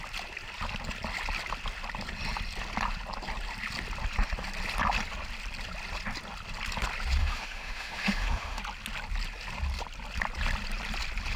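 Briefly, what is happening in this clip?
Seawater splashing and sloshing around a camera at the surface, with sharp irregular splashes among small waves.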